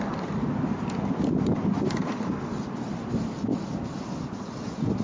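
Aerosol spray-paint can spraying in short hisses, over low uneven rustling and knocks.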